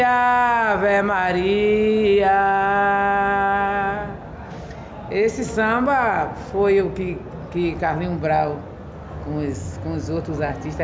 Ladeira do Carmo, Salvador - BA, Brasil - Samba da Dona Chica
Atividade requisitada para a disciplina de Sonorização, ministrada pela professora Marina Mapurunga, do curso de cinema e audiovisual da Universidade Federal do Recôncavo da Bahia (UFRB). Audio captado no Museu Casa do Benin.